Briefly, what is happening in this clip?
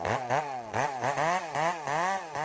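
Two-stroke chainsaw revving in repeated throttle bursts.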